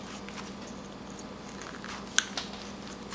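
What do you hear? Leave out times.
Carving knife whittling a small wood blank: a few sharp clicks of the blade cutting and chips snapping free.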